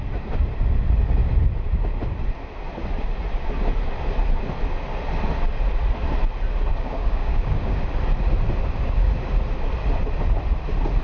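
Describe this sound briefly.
Diesel-electric multiple unit (DEMU) train running along the line, heard on board: a steady low rumble of wheels on rails and engine with a few sharp clicks.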